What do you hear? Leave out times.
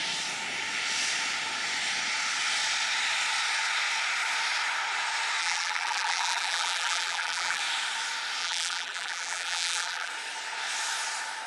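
Bombardier CRJ-900's rear-mounted GE CF34 turbofan engines running at low power.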